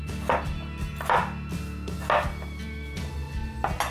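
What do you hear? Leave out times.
Cleaver chopping through a cucumber onto a wooden cutting board.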